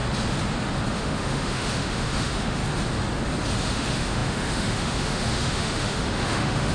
Pempelfort, Düsseldorf, Deutschland - Düsseldorf, Münstertherme, swim hall
Inside the swim hall. The sound of workers cleaning the place.
This recording is part of the intermedia sound art exhibition project - sonic states
soundmap nrw - topographic field recordings, social ambiences and art places